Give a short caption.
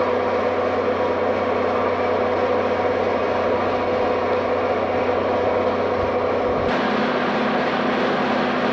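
EMD FP7A diesel locomotive standing and idling, its 16-cylinder 567 prime mover giving a steady drone with a constant hum.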